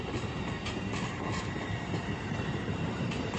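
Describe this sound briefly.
Amtrak passenger coaches and a baggage car rolling past at close range: a steady rumble of wheels on rail, with repeated sharp clicks as the wheels cross rail joints.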